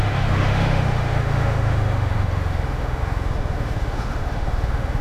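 Yamaha MT-15 single-cylinder motorcycle engine running in second gear down a steep slope. Its steady note fades about two seconds in, leaving a noisy low rumble.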